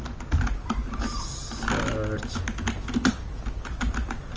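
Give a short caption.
Typing on a computer keyboard: a run of quick, irregularly spaced keystroke clicks.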